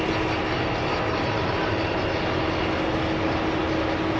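Giant mining dump truck tipping its load: a steady, loud mechanical rumble with a constant hum, as the raised bed empties rock down the slope.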